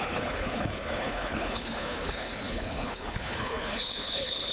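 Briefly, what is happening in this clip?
A basketball being dribbled on a hardwood gym floor amid indistinct chatter, echoing in a large gym. A high steady whine comes and goes several times.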